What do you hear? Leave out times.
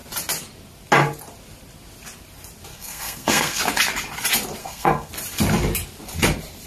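Tableware and cardboard props being picked up and cleared from a table: scattered clinks and knocks.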